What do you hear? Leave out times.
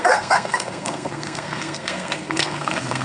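Welsh Springer Spaniel puppies at a tray of formula milk.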